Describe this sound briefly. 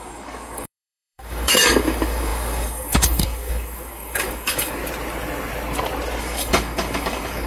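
A dog barking.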